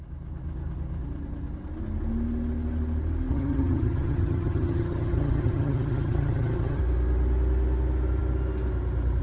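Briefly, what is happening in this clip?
Volvo Olympian double-decker bus's engine running, heard from inside the passenger saloon as a deep rumble. Over it a whining tone rises and falls in pitch a few times.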